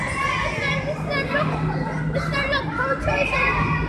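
Many children's voices shouting and calling over one another as they play, with a steady low hum underneath.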